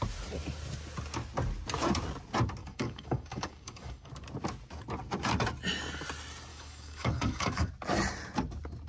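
Hard plastic dash trim on a 2002 Chevy Avalanche being handled and pressed in around the passenger-side air vent, with scattered irregular clicks and knocks of plastic on plastic.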